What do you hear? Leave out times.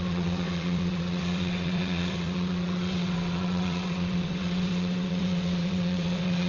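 Automatic tunnel car wash running: a steady machine hum under the hiss and splash of spraying water as the foam curtain and cloth brushes work over a car.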